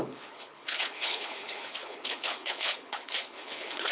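Hands spreading thin, oil-coated raw potato slices across a baking tray lined with baking paper: irregular quick rustles of the paper and light taps of the slices, starting about a second in.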